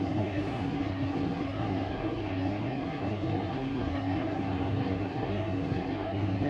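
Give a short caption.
Hoover DXOA69HC3B front-loading washing machine running mid-cycle: a steady motor hum with a low, evenly pulsing throb.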